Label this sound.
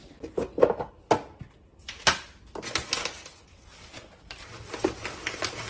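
plastic packaging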